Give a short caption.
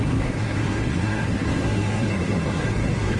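Bell 206 JetRanger helicopter heard from inside the cabin.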